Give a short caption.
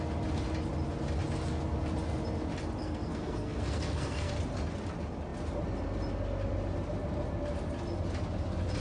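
A Scania K94UB bus's DC9 nine-litre six-cylinder diesel engine running under way, heard from aboard the bus.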